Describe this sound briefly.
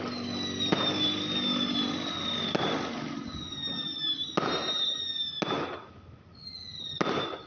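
Fireworks going off all around.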